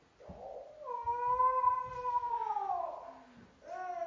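A performer's long wailing cry, held for about three seconds from about half a second in, sliding down in pitch near the end.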